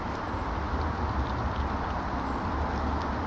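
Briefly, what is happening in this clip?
European hedgehog eating and snuffling in the grass close to the microphone: a run of small, sharp crackling clicks from chewing and nosing through the grass, over a steady low rumble.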